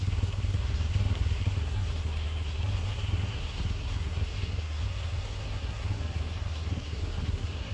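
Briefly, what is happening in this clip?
BMW R 1200 RT's 1170 cc boxer twin idling steadily with a low, even rumble.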